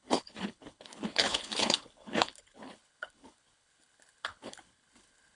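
Crunching and chewing of Herr's cheese pizza wavy potato chips: a quick run of crisp crunches over the first two and a half seconds, then a few sparser ones up to about four and a half seconds in.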